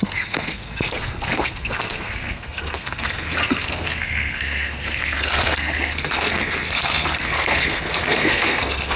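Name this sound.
duck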